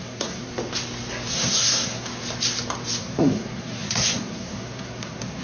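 Soft taps and brushes of hands against the body and clothing while signing, with a brief breathy hiss about one and a half seconds in, over a steady low hum.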